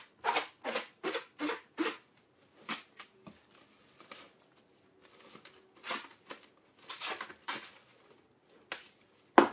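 Plastic cling film being pulled off its roll and stretched over a metal mixing bowl: a quick run of rasping pulls, then scattered crinkling, with the loudest crackle near the end.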